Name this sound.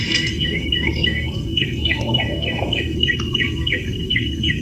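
bird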